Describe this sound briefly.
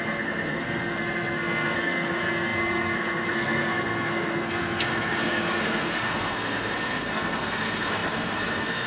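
Metal lathe running and cutting a workpiece turned against a dead center packed with grease.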